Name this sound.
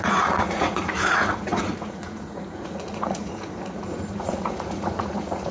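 ladle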